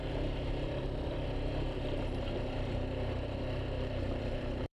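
Yamaha XTZ 250 Lander's single-cylinder four-stroke engine running steadily as the motorcycle rides along. The sound cuts off abruptly near the end.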